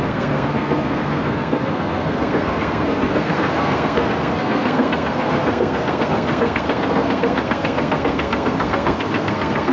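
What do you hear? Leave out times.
Escalator running, with a steady mechanical hum and a fine rapid clatter from its moving steps.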